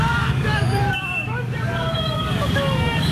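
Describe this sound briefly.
Many motorcycle engines running in a slow-moving procession, with a crowd shouting over them.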